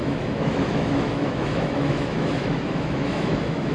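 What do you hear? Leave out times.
Steady rumble of a 1999 Carver 504 motor yacht's twin diesel engines running underway, mixed with wind noise and water rush against the hull.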